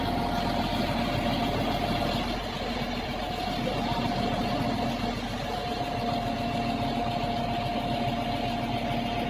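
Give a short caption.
Crane truck's diesel engine running steadily at idle, with a steady whine held over the engine hum.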